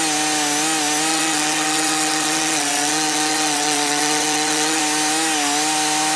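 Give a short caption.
Zero-turn mower engine running steadily.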